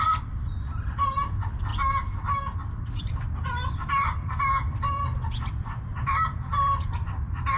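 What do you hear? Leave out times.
A flock of backyard hens clucking, one short cluck after another all through, over a steady low rumble.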